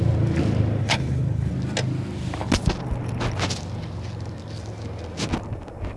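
Onewheel Pint electric board set down on a concrete deck and stepped onto: a sharp double knock about two and a half seconds in, with lighter knocks and shoe scuffs around it, over a low steady hum that fades about halfway through.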